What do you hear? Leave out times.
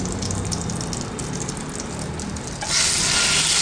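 Marinated chicken sizzling in hot butter and olive oil in an electric skillet.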